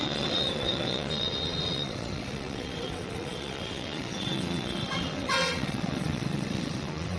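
Busy street traffic: vehicle engines running with a steady road noise, and a vehicle horn honking briefly about five and a half seconds in.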